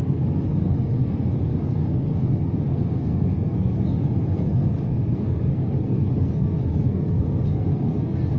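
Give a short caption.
Steady cabin noise inside an Airbus A321 airliner in flight: the low rumble of its jet engines and rushing airflow, with a faint steady hum on top.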